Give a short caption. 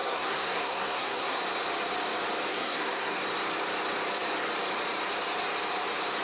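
Engine of a ride-on pesticide sprayer running loud and steady at constant speed while the machine sprays, with a steady high whine over the drone.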